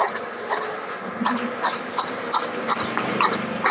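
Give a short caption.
Tailor's scissors cutting through shirt fabric.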